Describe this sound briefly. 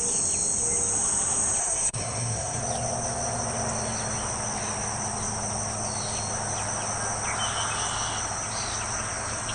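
Steady high-pitched insect chorus in a marsh at dusk, with scattered bird calls.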